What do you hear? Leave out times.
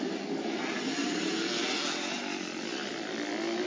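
Dirt-bike engines revving on a dirt track, their pitch rising and falling again and again as the riders open and close the throttle.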